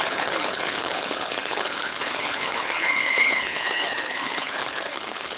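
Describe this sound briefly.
Rain pattering on a surface close to the microphone: a dense hiss of many fine drop ticks.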